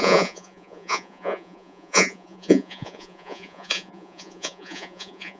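Mouth noises made right up against a microphone: a loud breathy blast about half a second long at the start, then a scattered run of short clicks and pops.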